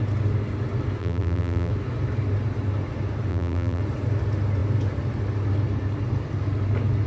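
A steady low hum of a motor or engine running.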